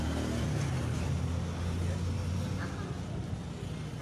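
A motor vehicle's engine running with a steady low hum, with road noise around it.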